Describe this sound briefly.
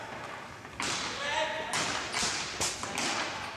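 Indoor hockey play in a large hall.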